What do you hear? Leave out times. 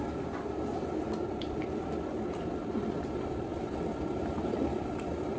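Thickened fish curry gravy simmering and bubbling steadily in a large metal pot, with a few light clicks of a slotted spatula against the pot as the fish pieces are moved.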